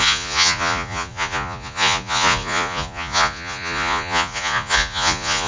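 Fingernails picking at and tearing open a perforated cardboard advent calendar door: a run of scratching and tearing with irregular sharp clicks, the loudest in the second half.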